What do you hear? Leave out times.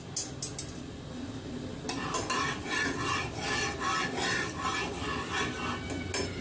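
Metal utensils clinking and scraping against cookware.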